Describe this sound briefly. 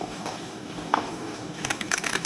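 Kieninger Kundo 2000 quartz flip clock being handled and set by hand.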